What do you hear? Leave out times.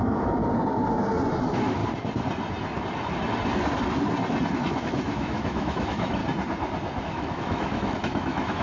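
Electric-hauled Indian Railways express train running past at speed: coaches rushing by with wheels clattering over the rail joints.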